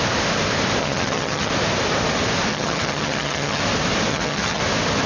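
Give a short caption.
High Falls of the Pigeon River, a tall waterfall in heavy flow, crashing down into a rocky gorge: a loud, steady rush of falling water with no let-up.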